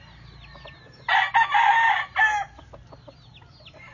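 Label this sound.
rooster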